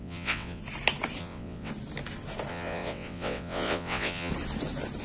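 A sheet of paper being folded and creased by hand: irregular crackles and rustles that start about half a second in.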